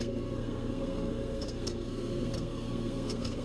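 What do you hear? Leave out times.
Tractor-driven hay grinder running steadily, with its drive chain jumping on the sprocket: several sharp, irregular clicks over the steady machine noise.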